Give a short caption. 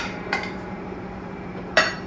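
A metal utensil clinking and scraping against the inside of a metal cooking pot while noodles are spooned out onto a plate.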